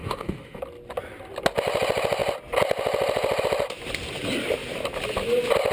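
Airsoft electric gun firing full-auto, a rapid, even rattle of shots. A short burst comes about one and a half seconds in, and a longer one follows a moment later and runs to the end.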